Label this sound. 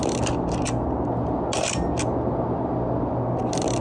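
camera shutter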